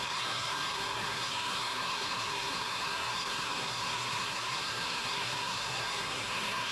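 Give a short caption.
A motor running steadily: an even whooshing drone with a faint constant high whine and a lower hum underneath.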